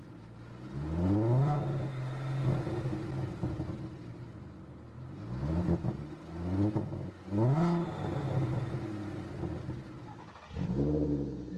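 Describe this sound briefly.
Volkswagen Golf GTI 24-valve VR6 engine blipped repeatedly through an aftermarket exhaust.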